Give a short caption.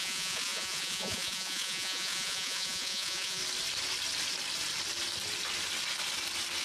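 Salmon fillet sizzling skin-side down in hot oil in a frying pan: a steady frying hiss, with a few light clinks of a metal spoon in the pan as oil is spooned over the fish.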